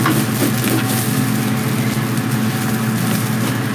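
Foil deco mesh rustling and crinkling softly as hands twist and work it into a wire wreath frame, over a steady low hum.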